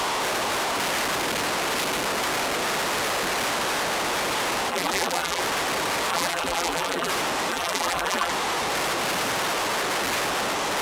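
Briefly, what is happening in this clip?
Passenger coaches of an express train running past at speed: a loud, steady rushing noise of wheels on rail and displaced air, without a break or a horn.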